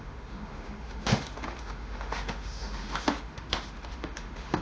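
Small cardboard trading-card box being opened and handled by hand: a few faint, sharp clicks and scrapes of the cardboard, the loudest about a second in.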